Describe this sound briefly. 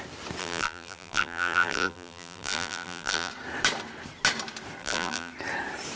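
Hammer blows knocking the greased seat post down into the bike frame's seat tube: sharp single knocks at uneven intervals.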